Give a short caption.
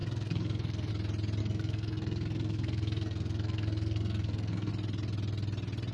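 Engine of a motorized wooden outrigger boat running steadily under way, a constant low hum, with water rushing and splashing along the hull.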